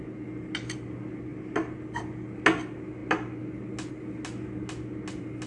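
Glass capillary tube dropped down a glass drop tube onto the bench, clicking a few times and then bouncing in a run of ticks that come quicker and quicker. This packs the benzoic acid sample down into the capillary's closed end for a melting-point test. A faint steady hum runs underneath.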